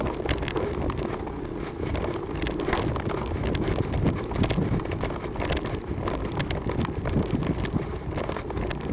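Wind rushing over the microphone of a moving, vehicle- or bike-mounted camera, with frequent irregular knocks and rattles from the camera and its mount jolting over the road surface.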